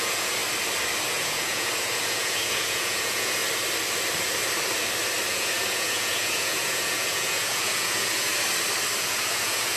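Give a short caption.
A steady, even hiss that does not change.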